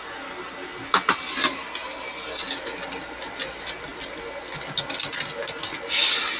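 Irregular light clicks and taps from hands working at a desk, a few sharper ones about half a second in and a quick run of small ones after, then a short rustle near the end.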